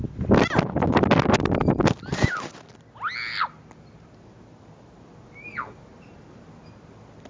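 A phone's own microphone rushing and clattering as the phone is thrown and falls, cutting off suddenly as it lands in grass about two seconds in. A child's high squeal follows, and a fainter call a couple of seconds later.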